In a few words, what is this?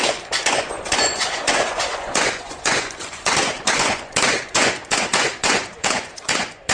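handgun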